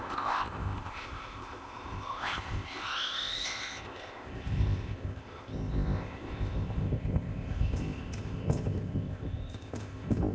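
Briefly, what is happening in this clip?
Arrma Limitless RC car with dual brushless motors running on a tarmac road, heard from on board: motor whine over heavy road rumble and wind.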